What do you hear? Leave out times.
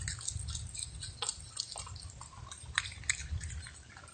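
Virginia opossum chewing food, faint.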